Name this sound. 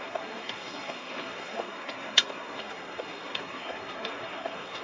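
turn signal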